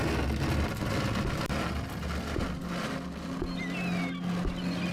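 A loud rumbling noise that fades over the first two seconds into a steady low hum, with soft knocks about once a second and a faint high chirping near the end.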